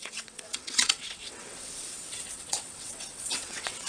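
Foil ration pouches crinkling and rustling as they are handled on a table: faint crinkling with a few sharper crackles, one about a second in and another near three seconds.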